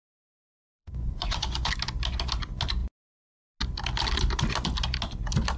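Typing on a computer keyboard: two quick runs of rapid keystrokes, about two seconds each, with a short pause between them.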